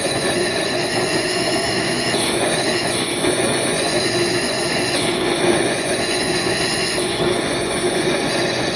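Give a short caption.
Liquid nitrogen purge venting from a frost-covered nozzle: a steady hiss with a shrill, squealing whistle of several tones on top.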